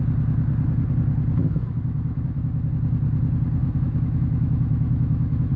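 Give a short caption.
Honda VFR800F's V4 VTEC engine idling steadily through an SC Project slip-on exhaust, with a low, even, throbbing beat.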